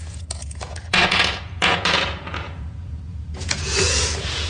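Handling noise from a small tape recorder as its batteries are fiddled with: a few scraping and rattling bursts and a sharp click a little after halfway, over a steady low hum.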